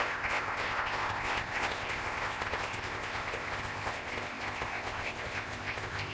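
Circus audience applauding steadily.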